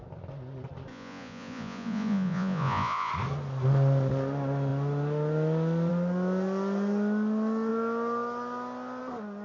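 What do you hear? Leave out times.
Rally car engines at full throttle, one car after another: each engine climbs in pitch through the gears, with a short drop at every upshift.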